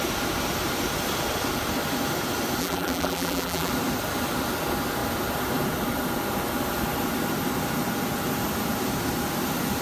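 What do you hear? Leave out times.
Airbus A350-900's Rolls-Royce Trent XWB-84 turbofan engines running at taxi power as the airliner taxis: a steady jet rush with a constant high whine.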